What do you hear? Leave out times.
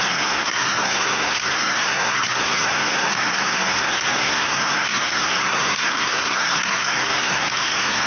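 Powerloom running at full speed while weaving cloth: a loud, steady, dense, rapid mechanical clatter that goes on without a break.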